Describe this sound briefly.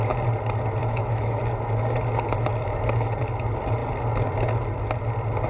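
Steady wind and road rumble of a moving bicycle, picked up through a handlebar-mounted GoPro Hero 4, with a constant low drone and many small rattling ticks from the bike.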